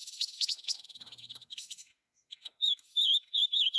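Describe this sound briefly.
Silver-eared mesia singing: repeated phrases of quick slurred whistles alternating with fast, buzzy trills, in bursts separated by short pauses.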